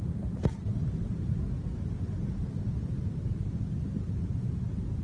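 An American football kicked off a tee: one sharp thud of the foot striking the ball, under a steady low rumble.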